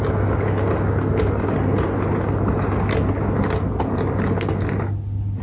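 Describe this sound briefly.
HO-scale model train of Amtrak Superliner coaches rolling along the track, with irregular clicks from the wheels over rail joints and points and a steady low hum underneath.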